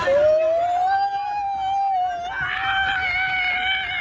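A man's long, sustained yell while sliding down a water slide, starting just after the push-off, rising slightly at first and then held at one pitch.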